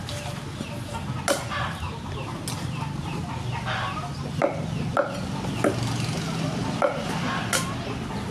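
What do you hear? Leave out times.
Cleaver chopping chicken feet on a wooden chopping board.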